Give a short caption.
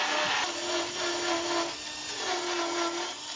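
Pneumatic belt sander grinding down spot welds on rusty sheet-steel body panel: a steady whine over harsh grinding hiss.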